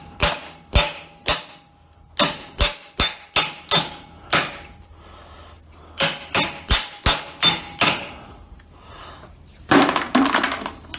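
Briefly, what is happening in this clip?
Ball-peen hammer striking the steel yoke of a Jeep driveshaft clamped in a vise, knocking out the bearing caps of a worn U-joint: sharp, ringing metal blows.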